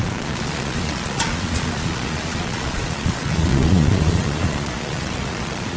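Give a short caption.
Steady rain falling.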